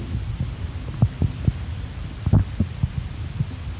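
Chalk knocking and sliding on a chalkboard as letters are written: a few short, soft taps scattered over a low steady hum.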